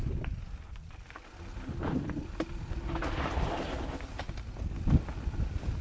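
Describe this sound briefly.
Rocky Mountain 790 MSL mountain bike descending a rocky dirt trail: wind buffets the camera microphone over the rumble of tyres on rock and dirt, with scattered knocks and rattles from the bike.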